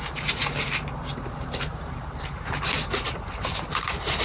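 Paper rustling as hands handle the pages and tucked-in tags of a handmade paper journal: a few short rustles, the loudest about four seconds in.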